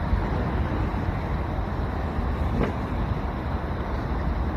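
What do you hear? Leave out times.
Steady low rumble and rushing noise of a moving boat on a river, its motor running with water and wind noise.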